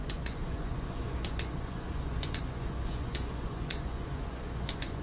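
Computer mouse button clicked about once a second, faint, each click a quick pair of ticks as the button goes down and comes back up.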